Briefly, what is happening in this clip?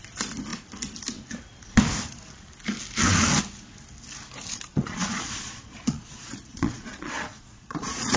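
Hands opening a cardboard shipping box: packing tape tearing and the cardboard flaps and packing rustling and scraping in irregular bursts, with a few sharp knocks.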